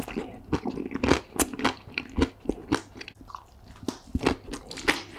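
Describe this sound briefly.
Close-up biting and chewing of chocolate-coated Snickers ice cream bars: rapid crunching and crackling of the chocolate shell, with louder bursts of crunching several times.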